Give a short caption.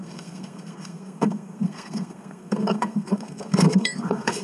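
Ratchet spanner clicking in quick runs as a bolt beside the starter motor is worked, with single sharp metal knocks in between.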